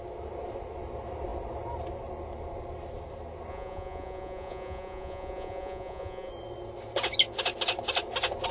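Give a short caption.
Peregrine falcon calling in flight.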